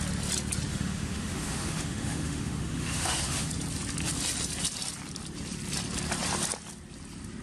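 A steady low engine rumble with dry leaves crackling now and then; the rumble drops away about seven seconds in.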